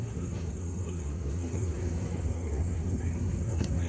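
Steady low rumble of distant engines, with a faint click near the end.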